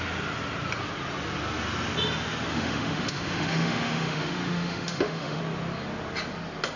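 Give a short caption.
Stainless steel bowl clinking against a steel soup pot.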